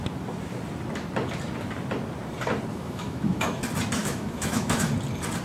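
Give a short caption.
Small paint roller spreading thick bed liner coating over a corrugated truck bed: an uneven wet, sticky crackle in short strokes.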